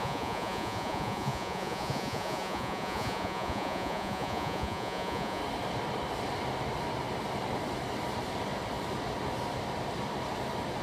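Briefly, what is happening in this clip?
Beijing Subway Line 7 train running through the tunnel, heard from inside the carriage: a steady rumble of wheels on rail with a constant whine held throughout.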